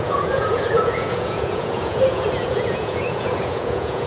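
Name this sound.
songbird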